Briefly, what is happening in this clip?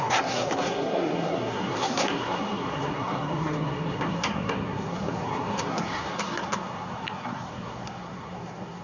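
Scattered knocks and metal clanks from a pry bar working at the seized right front brake drum of a 1967 Ford Galaxie 500; the drum stays stuck.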